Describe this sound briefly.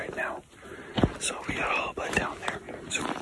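A man whispering close to the microphone, with small clicks between the words.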